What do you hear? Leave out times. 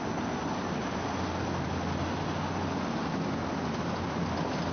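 Street traffic noise: a steady rush of passing cars.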